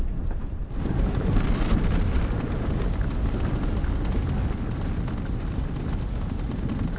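Thunder rumbling deep and continuous through a rainstorm, with a rush of rain and wind noise joining about half a second in.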